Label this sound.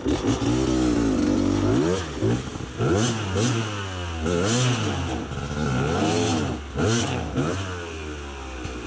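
dirt bike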